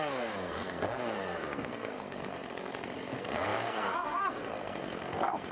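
Gas chainsaw revving, its engine pitch swooping down and back up several times. A man's warbling cry rises over it about three and a half seconds in, with short shouts near the end.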